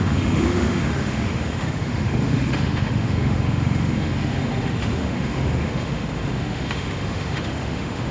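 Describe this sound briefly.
Busy market street ambience.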